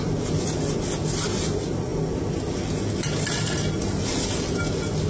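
Wire-mesh fryer basket scraping and rattling against the stainless steel fryer, with a sharp click a little over two and a half seconds in followed by the rustle of fried french fries sliding out of the basket into a bowl.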